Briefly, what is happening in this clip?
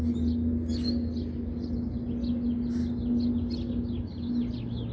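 Small birds chirping outdoors at dawn, many short high calls coming thick and fast, over a steady low hum.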